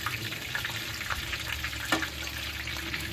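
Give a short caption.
Food sizzling in hot oil in a wok, a steady frying hiss that grows slowly louder.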